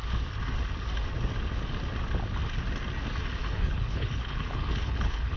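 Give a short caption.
Wind buffeting the microphone of a camera on a moving bicycle, a steady low rumble with road noise.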